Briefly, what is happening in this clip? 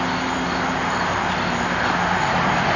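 Outdoor garden ambience: a steady hiss with insects chirping in an even, pulsing rhythm and a faint low steady hum underneath.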